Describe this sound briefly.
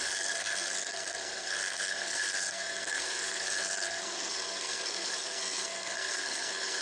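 Wood lathe running while a bowl gouge cuts the inside of a large jacaranda bowl: a continuous scraping hiss of the cut over the steady tone of the spinning lathe.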